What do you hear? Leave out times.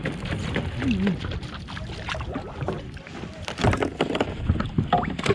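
Irregular knocks and clicks of a fishing rod, reel and gear being handled against a plastic kayak's hull, over a steady low rumble of wind and water.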